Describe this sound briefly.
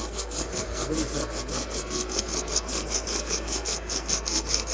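A hand saw blade cutting through black plastic water pipe in quick, steady back-and-forth strokes.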